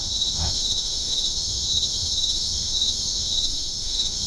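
Insects chirping steadily in an even, pulsing rhythm of about two to three chirps a second, over a steady low rumble.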